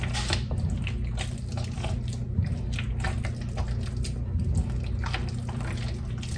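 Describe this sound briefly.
Hands mixing a wet meatball mixture of meat, milk and eggs: irregular soft squelching, over a steady low hum.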